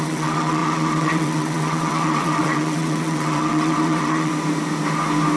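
Steady electrical hum over a constant hiss, with faint light ticks every second or two.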